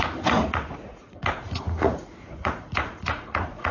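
Knife dicing zucchini on a cutting board: a quick run of sharp taps of the blade on the board, with a brief pause about a second in.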